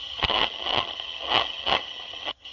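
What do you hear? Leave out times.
Hissing static with irregular crackles and pops.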